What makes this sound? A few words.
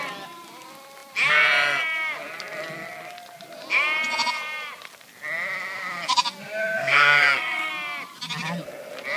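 sheep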